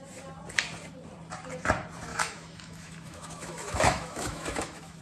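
Handling noise: a paper napkin rustles against the mouth, then a cardboard pizza box is handled and lifted, giving scattered short rustles and soft knocks, the loudest about three and a half seconds in. A faint low hum runs underneath.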